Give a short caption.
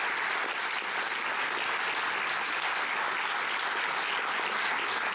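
Audience applauding, a dense, steady clapping that holds throughout.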